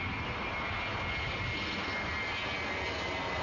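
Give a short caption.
Two IAE V2530-A5 turbofans of an Airbus A321 at takeoff thrust during the takeoff roll and lift-off. There is a high fan whine that slowly falls in pitch.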